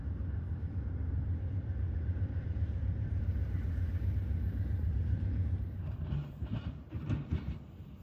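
A passing train: a loud, steady low rumble, with a few clacks about six to seven seconds in, after which it drops quieter.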